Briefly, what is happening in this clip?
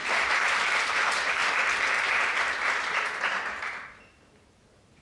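Audience applauding.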